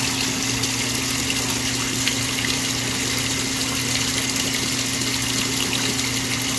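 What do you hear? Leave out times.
Koi pond water circulation running.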